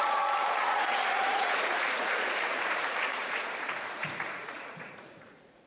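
Audience applauding, loudest at the start and dying away over about five seconds.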